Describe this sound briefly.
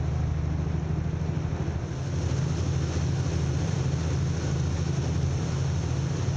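Tour boat's engine running with a steady, low pulsing hum, under the hiss of wind on the microphone and water rushing past the hull.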